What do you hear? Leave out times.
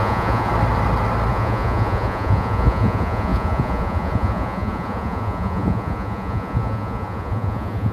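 SNCF X 73500 diesel railcar pulling away from the platform, its diesel engines running steadily under power as it recedes. The sound slowly fades.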